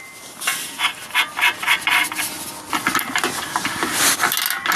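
Powerfix 8-in-1 double-ended ratchet ring spanner loosening a nut. The pawl rasps in several short runs of quick clicks as the handle is swung back and forth.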